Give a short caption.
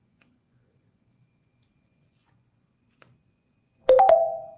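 A short chime.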